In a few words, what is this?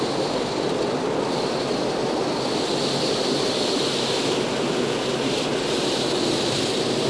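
glove rustle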